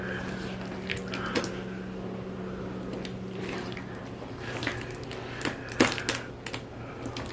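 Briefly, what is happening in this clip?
Thick gray slime being handled, giving irregular soft clicks and crackles, over a faint steady hum.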